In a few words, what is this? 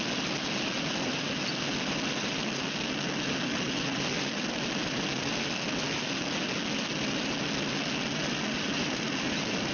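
wind noise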